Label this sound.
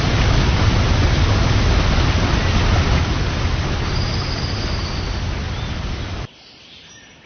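rain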